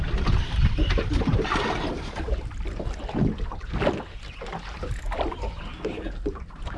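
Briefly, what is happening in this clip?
Wind and water noise aboard a small fishing boat.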